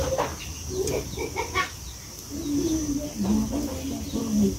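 Hens clucking softly in short low calls through the second half, with a few light clinks of steel utensils in the first two seconds.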